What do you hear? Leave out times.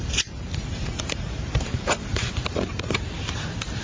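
Close-miked handling of paper stickers on a notebook page: irregular scraping, rubbing and crackling as stickers are handled and pressed down by fingertips, with many small clicks and taps from metal tweezers.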